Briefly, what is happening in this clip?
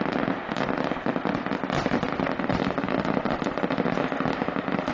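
A fireworks display in a dense barrage.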